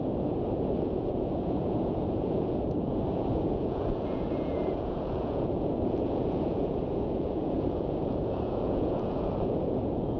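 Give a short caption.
Wind noise from the airflow of a hang glider in flight, buffeting the microphone of a camera mounted on the wing. It is a loud, steady rumble.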